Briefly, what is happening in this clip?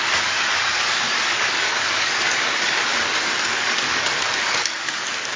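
Model train freight cars rolling past, their wheels giving a steady, dense rattle and clicking on the track.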